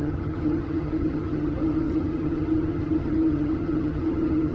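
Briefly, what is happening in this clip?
Steady hum inside the cabin of an Airbus A220-100 on the ground, from its Pratt & Whitney PW1500G engines at idle: two unchanging tones over a low rumble.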